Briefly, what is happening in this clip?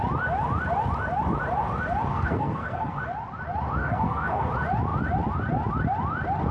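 Emergency siren sounding.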